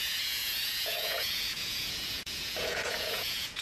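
Aerosol spray paint can spraying a coat onto a truck's bedside panel: a long steady hiss, cut off briefly about halfway through, then a second pass that stops just before the end.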